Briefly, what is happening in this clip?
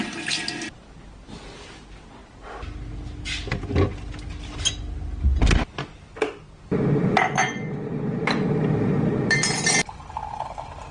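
Clicks and knocks of things being handled.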